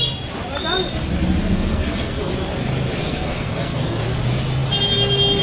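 Crowded street ambience with a steady low hum and background voices, and a vehicle horn sounding twice: a short blast at the start and a longer one of about a second near the end.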